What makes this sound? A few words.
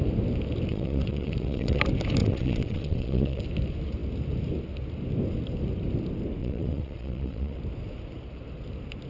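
bicycle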